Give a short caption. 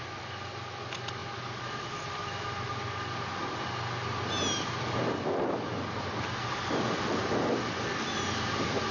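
Diesel-hauled freight train approaching, its locomotives' steady rumble growing gradually louder.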